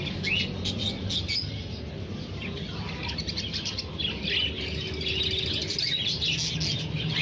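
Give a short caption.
Many caged birds chirping and squawking.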